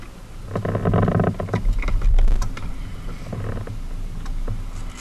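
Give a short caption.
An SUV drives past close by at low speed and pulls away.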